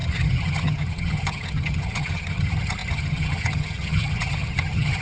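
A racing canoe under way: paddle strokes and water against the hull, heard as low, irregular thumps about once or twice a second over a faint wash of water.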